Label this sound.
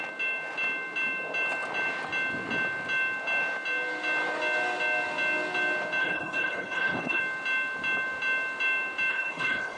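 crossing bell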